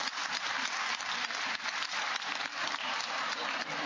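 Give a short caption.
Audience applauding, many hands clapping at once, with crowd voices murmuring underneath.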